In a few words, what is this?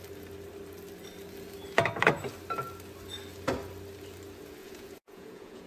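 batter pouring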